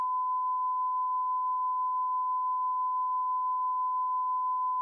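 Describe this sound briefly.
Censor bleep: one steady, unbroken pure tone laid over the soundtrack to blank out an inappropriate remark.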